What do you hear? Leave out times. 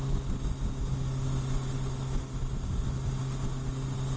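Kawasaki Concours ZG1000's inline-four engine running steadily at cruising speed, with wind rush over the microphone.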